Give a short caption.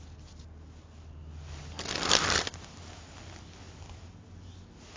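A deck of playing cards being handled, with scattered soft clicks and snaps.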